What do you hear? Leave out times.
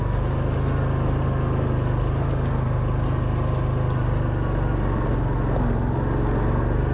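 Quad bike engine running steadily while climbing, its pitch rising and falling a little now and then.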